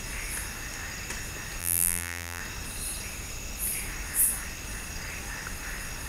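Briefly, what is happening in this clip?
Night-time forest insect chorus.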